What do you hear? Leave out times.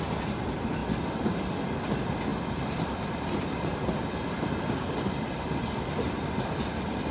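Freight train's open gondola wagons rolling past close by, their steel wheels clattering over the rail joints in a steady run of clicks over a continuous rolling noise.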